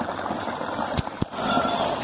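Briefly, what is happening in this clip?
Rainwater running off the roof in a thin stream and splashing steadily into a basin on the ground, amid the hiss of heavy rain.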